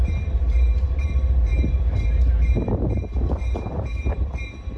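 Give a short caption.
Diesel-electric locomotive No. 2010 rolling slowly past at close range, hauling passenger coaches.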